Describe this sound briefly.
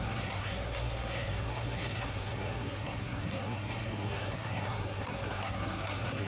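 A sheet of paper being handled, folded and pressed flat by hand.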